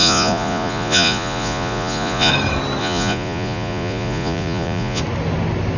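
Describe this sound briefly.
Metal spoon and fork scraping and clinking against a plate while eating.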